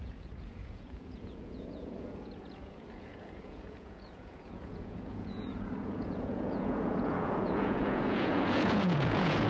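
Piston-engined fighter aircraft (Spitfires) fly low overhead: a drone that swells to its loudest about nine seconds in, drops in pitch as they pass, and then carries on as a lower, steadier hum. Faint, short, high bird chirps sound all the while.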